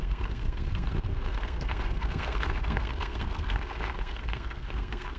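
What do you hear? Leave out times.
Wind buffeting the microphone of a camera on a moving mountain bike, over the rolling crunch of knobby tyres on a dry dirt trail.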